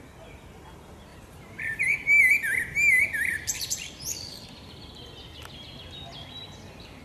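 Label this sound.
blackbird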